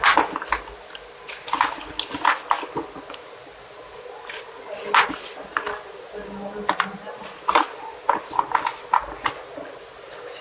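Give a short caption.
Pieces of soft sand-cement snapping and crumbling between the fingers into a tub of water: irregular crisp crunches and cracks, some sharper than others, with quiet gritty rustling between them.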